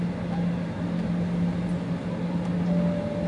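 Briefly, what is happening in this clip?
Cabin noise of a jet airliner taxiing, heard inside the cabin: a steady engine hum over a rumble.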